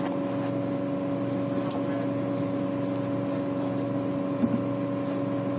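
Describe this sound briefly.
A steady mechanical hum with a few faint, short clicks scattered through it.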